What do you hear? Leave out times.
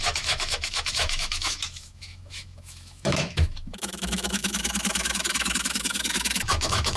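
Rotary cutter rolling along a metal ruler, slicing through fabric on a cutting mat: two long rasping cuts.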